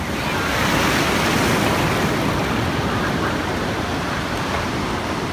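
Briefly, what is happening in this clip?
Ocean surf breaking and washing in the shallows.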